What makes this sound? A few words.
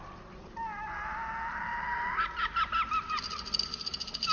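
bird calls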